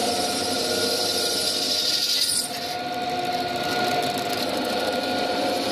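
Bench drill press running, its twist bit cutting through a steel angle iron, with a steady whine over the grind of the cut. The sound dips briefly about two and a half seconds in.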